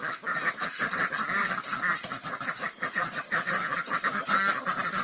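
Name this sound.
poultry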